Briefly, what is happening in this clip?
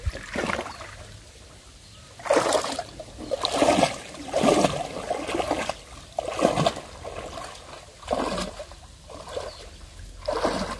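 Water sloshing and splashing in irregular bursts, with trickling between them.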